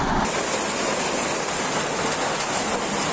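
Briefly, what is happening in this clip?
Steady rushing of falling water: rain coming down, with a waterfall in the valley, as an even noise with no separate drops or strikes.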